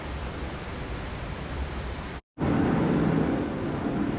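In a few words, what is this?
waterfall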